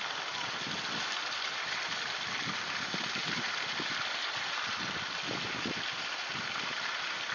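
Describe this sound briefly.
Steady rush of flowing stream water, with a few soft low thumps scattered through it.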